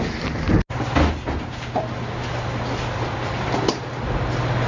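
A train car's sliding door opening after its open button is pressed, then a steady low hum from the stopped train with a few scattered clicks and knocks as passengers step off onto the platform.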